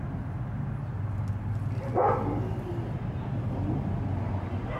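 A dog barks once loudly about two seconds in and once more faintly near the end, over a steady low hum.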